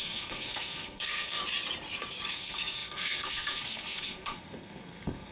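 Spoon stirring and scraping around a metal saucepan of thickening white sauce, kept moving so no lumps form. The scraping breaks briefly about half a second in and stops with a knock about four seconds in.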